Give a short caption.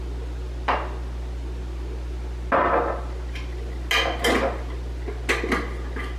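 A metal spoon clinking against a jar and the blender container as cacao powder is spooned in, with a jar set down on the stone countertop. It is a scattered run of about seven sharp clinks and knocks.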